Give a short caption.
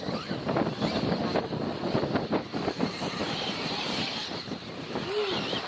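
Radio-controlled 4WD off-road buggies racing on a grass track: a steady high motor whine over a constant rushing noise, with short rising and falling pitch sweeps as the cars accelerate and slow.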